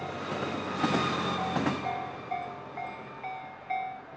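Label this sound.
train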